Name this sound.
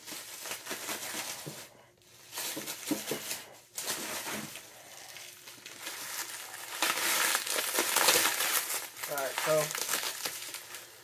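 bubble wrap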